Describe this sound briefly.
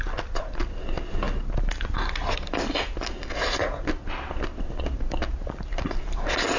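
Close-miked eating sounds of ice cream: dense sharp mouth clicks.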